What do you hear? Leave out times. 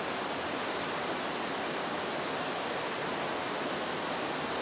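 Steady rush of a mountain river flowing through the town.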